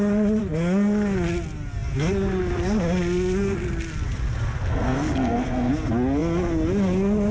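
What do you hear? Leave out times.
Two-stroke motocross bike engine revving hard, its pitch climbing and dropping again and again as the rider rolls the throttle on and off and shifts through the gears.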